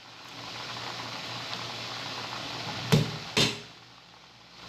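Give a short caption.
Kitchen knife striking a thick wooden chopping board in short groups of two or three sharp knocks while chopping garlic, over a steady hiss of chicken wings frying in oil.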